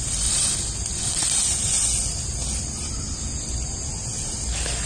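Leaves and undergrowth rustling in irregular swells as someone handles plants and moves through dense brush, over a steady high hiss.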